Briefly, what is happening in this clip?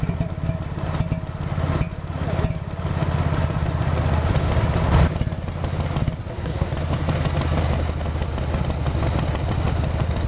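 Small vintage stationary engines running steadily, among them a Villiers engine and a Lister engine, with a low, even beat.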